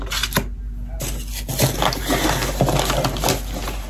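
Rustling and light irregular clicks of packaging being handled as a plastic-sleeved print is set down and items are lifted out of a cardboard box. The handling gets busier about two seconds in, with one sharper click a little later.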